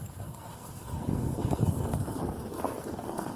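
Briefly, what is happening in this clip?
Low rumbling wind and travel noise buffeting the microphone on a slowly moving vehicle, rising and falling in gusts.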